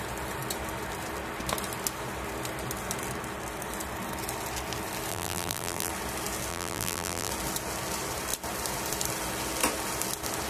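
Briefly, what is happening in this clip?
Steady hiss with a faint steady hum under it, dotted with many small crackles and clicks from tongs and hands handling fish fillets on crinkly aluminium foil in a metal tray.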